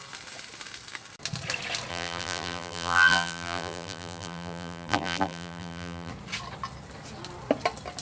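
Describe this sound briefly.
Water poured into a hot aluminium pot of frying tom yum paste, sizzling and hissing.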